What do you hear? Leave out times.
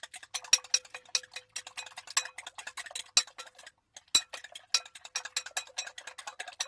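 Two eggs being beaten by hand in a bowl: a utensil clicks rapidly against the side of the bowl.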